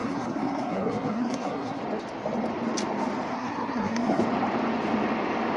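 Steady road and engine noise heard inside a car's cabin as it drives on the freeway, with a constant low hum under the tyre rush. A few faint ticks come from inside the car.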